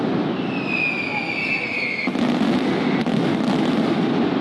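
Mascletà firecrackers going off in a continuous rattle of bangs. A whistling firework sounds a falling whistle for about a second and a half, then sharp louder cracks come a little after two seconds in and twice more about a second later.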